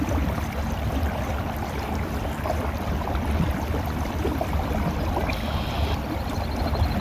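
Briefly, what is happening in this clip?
Minn Kota electric trolling motor on a fishing kayak running with a steady low hum, with water rushing and splashing along the hull as the boat moves.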